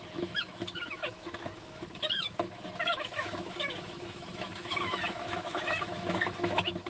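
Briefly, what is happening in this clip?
Fast-forwarded audio: voices sped up into short, high, squeaky chatter, with the rustle and knocks of a cardboard box being opened and its contents lifted out.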